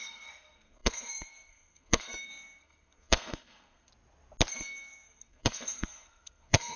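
Pistol fired seven times at steel plate targets, about one shot a second. Most shots are followed by the short metallic ring of a steel plate being hit.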